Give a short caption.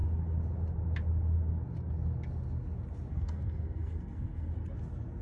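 A low, steady engine-like hum, as of a vehicle idling, with a few faint clicks.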